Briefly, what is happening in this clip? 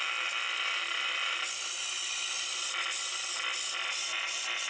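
Five-tube 1960s Hi-Tone Japanese tube radio squealing through its speaker with the volume turned up.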